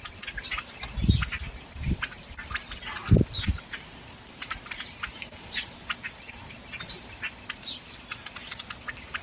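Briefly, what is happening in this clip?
A mixed flock of songbirds, mostly northern cardinals with red-winged blackbirds among them, giving many short high chip calls while feeding.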